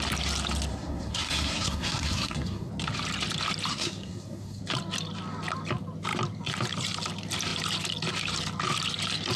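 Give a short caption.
Olive leaves being rinsed by hand in a plastic bowl of water: irregular splashing, sloshing and trickling as the fingers stir the leaves.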